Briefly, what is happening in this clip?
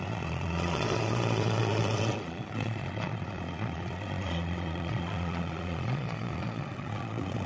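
JCB 3DX backhoe loader's four-cylinder diesel engine running, its note stepping up and down several times as the front loader bucket is raised, tipped and lowered.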